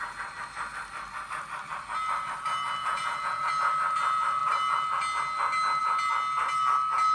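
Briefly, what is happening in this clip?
Sound-equipped N scale Union Pacific FEF-3 steam locomotive (Kato model with an ESU LokSound decoder) playing a steady rhythm of steam exhaust chuffs through its small onboard speaker, over a steady high tone.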